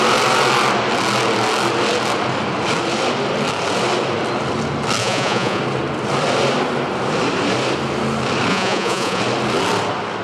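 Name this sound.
monster truck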